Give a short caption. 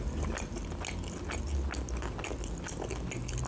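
A person chewing a bite of cheese-topped Turkish flatbread close to the microphone.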